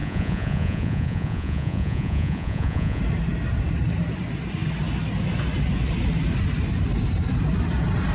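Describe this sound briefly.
Double-stack intermodal freight train's well cars rolling past at speed.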